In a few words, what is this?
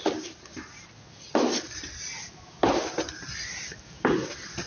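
footsteps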